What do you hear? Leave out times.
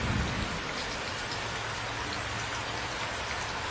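Steady rain falling.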